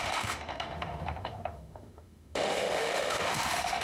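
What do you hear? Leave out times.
Plastic toy garbage truck rolling across a hard wood-look floor, its wheels running with a rough whirr.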